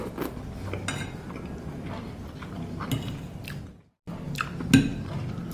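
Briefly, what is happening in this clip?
A man eating close to the microphone: biting and chewing food, with scattered sharp clicks.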